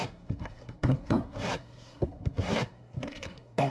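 Cardboard trading-card boxes being slid apart and scraped across a tabletop by gloved hands: several short rubbing scrapes.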